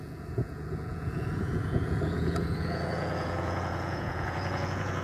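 Vintage cabover truck's diesel engine pulling steadily under load, its note holding one pitch and growing louder about two to three seconds in. A high whistle rises and falls above the engine.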